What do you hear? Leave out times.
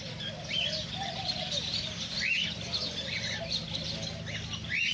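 A flock of cockatiels calling in an aviary: repeated sharp chirps and short squawks.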